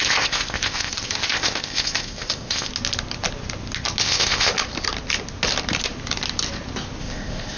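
Foil trading-card pack wrapper being crinkled and torn open by hand, a dense run of sharp crackles that thins out and stops about seven seconds in.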